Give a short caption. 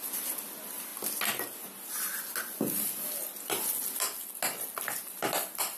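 Metal tablespoon stirring thick zucchini fritter batter in a glass bowl.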